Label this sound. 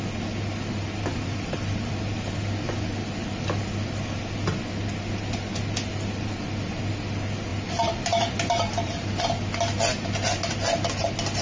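stirring pan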